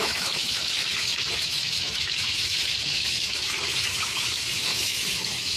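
Water running in a steady stream and splashing onto raw fish fillets as they are rinsed, a constant hiss with small irregular spatters.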